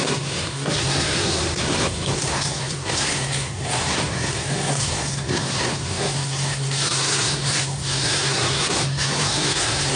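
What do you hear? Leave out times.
Wet laundry being handled in a washtub during rinsing: irregular rustling and squishing of soaked fabric with soft knocks, over a steady low hum.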